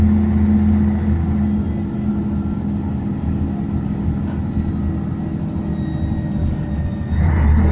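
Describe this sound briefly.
Scania N113DRB double-decker bus's rear-mounted diesel engine droning steadily under way, heard from inside the passenger saloon.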